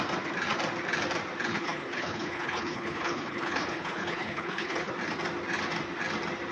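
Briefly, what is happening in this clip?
Horizontal milling machine running as it mills slots into a gear blank.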